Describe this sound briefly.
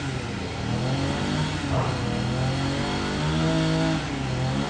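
Motor vehicle engines running nearby, rising and falling in pitch several times as they rev or pass.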